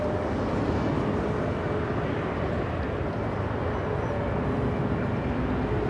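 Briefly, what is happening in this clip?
Airbus A380's four Rolls-Royce Trent 900 jet engines on final approach, a steady rumble with a faint steady tone in it.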